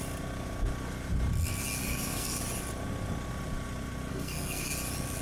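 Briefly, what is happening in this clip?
A boat's motor drones steadily underneath.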